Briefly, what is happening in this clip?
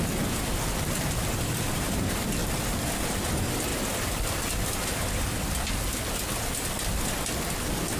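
Heavy rain falling steadily, with low rolls of thunder.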